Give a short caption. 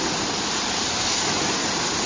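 Automatic rollover car wash running: its rotating brush gantry and water jets going over a car, a steady rushing hiss of spray over a machine hum.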